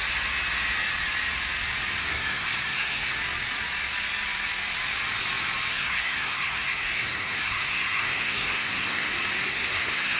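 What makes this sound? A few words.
electric polisher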